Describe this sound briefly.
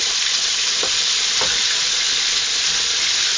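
Chicken pieces deep-frying in hot oil in a Dutch pot: a steady sizzle. Now and then a light click or scrape as metal tongs work chicken through a plastic tub of flour.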